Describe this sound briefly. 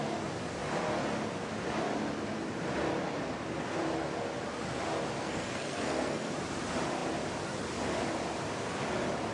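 PET bottle washing line running: water pouring and splashing as shredded plastic flakes churn through the washer, over a steady machine hum.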